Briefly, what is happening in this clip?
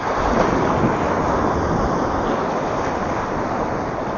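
Small sea waves breaking and washing close to the microphone, with wind noise on the microphone.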